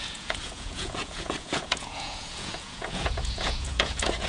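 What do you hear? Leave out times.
Irregular knocking, tapping and scraping with many sharp clicks, the sounds of hands working with wood and cooking gear.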